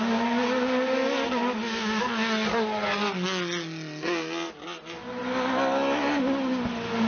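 Open-cockpit sports prototype race car at full attack on a hillclimb. Its engine note drops in steps as it brakes and shifts down for a bend, briefly lifts off about five seconds in, then climbs again as it accelerates out of the corner.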